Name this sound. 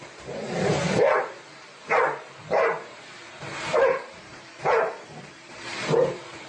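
dog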